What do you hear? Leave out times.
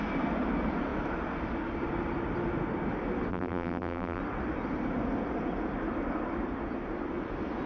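Airbus A330-200 jet engines and runway rolling noise during the landing rollout, a steady rushing drone.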